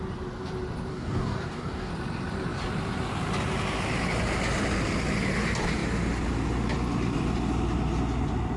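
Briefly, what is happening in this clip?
Heavy diesel lorries driving slowly past on a wet road.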